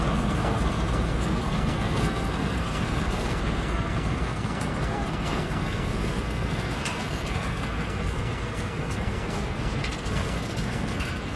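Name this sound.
train wagons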